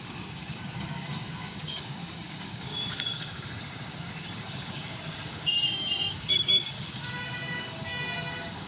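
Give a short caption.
Motorcycles, scooters and cars running along a flooded street make a steady traffic rumble. Several short vehicle-horn toots cut through it.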